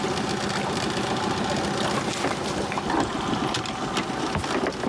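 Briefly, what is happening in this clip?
Dinghy outboard motor idling steadily.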